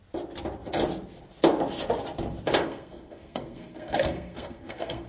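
A front lip spoiler being handled and pushed up against a car's front valance: irregular knocks, scrapes and rattles of the lip bumping and rubbing against the body.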